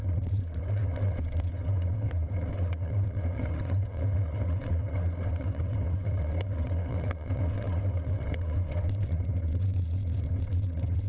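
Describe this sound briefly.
Steady, loud low rumble of wind buffeting and road vibration picked up by a seat-post-mounted GoPro Hero 2 on a moving bicycle.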